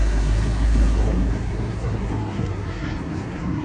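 City street ambience: a heavy low rumble, strongest for the first second and a half, then steady traffic noise with voices of people passing.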